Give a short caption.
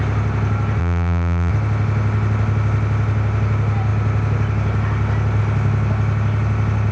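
Passenger boat's engine running steadily under way, a constant low drone with water and hull noise over it.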